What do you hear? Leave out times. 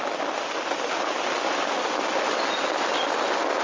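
Steady rain falling, with scattered drops tapping close by.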